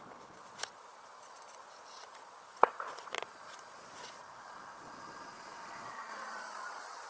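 Radio-controlled model aeroplane flying past with a faint, thin motor drone that grows louder toward a close pass about six seconds in, its pitch falling as it goes by. A few sharp clicks, the loudest about three seconds in.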